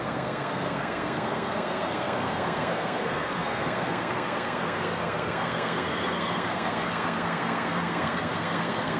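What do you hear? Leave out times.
Steady city road traffic noise from cars and vans driving past, with a low engine hum under it.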